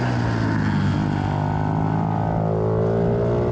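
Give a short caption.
Small 90 cc pit bike engines racing: the engine note climbs as the bikes accelerate.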